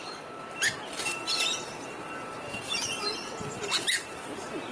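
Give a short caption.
Small birds chirping: four quick bursts of sharp, high, falling chirps, the last one the loudest, over a faint steady high tone.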